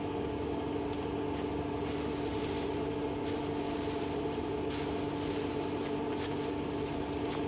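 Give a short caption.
Vehicle engine running at a steady, unchanging pitch, with scattered clicks and knocks over it.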